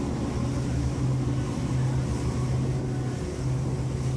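Outboard engines of a Yellowfin center-console boat running at high speed, a steady drone, with wind and water rushing past.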